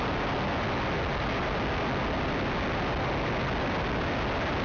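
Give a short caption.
Yak 54 RC model plane's gasoline engine and propeller running steadily in flight, heard from a camera on the tail as a constant, even rush of engine and wind noise over the microphone.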